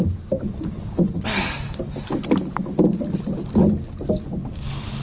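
Water lapping and slapping irregularly against the hull of a drifting jet ski, with two brief hissing rushes about a second in and near the end.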